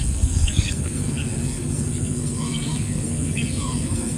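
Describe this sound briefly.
Wild birds chirping and calling in short, scattered notes over a steady low hum and a high, even hiss.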